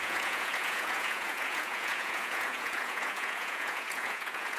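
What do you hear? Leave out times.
An audience applauding, many hands clapping steadily.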